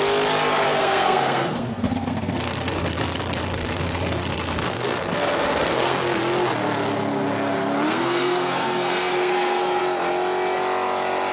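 Drag-racing dragster engine revving hard in short rises and falls, then opening up at full throttle about six and a half seconds in, the pitch climbing and then holding high as the car runs down the strip.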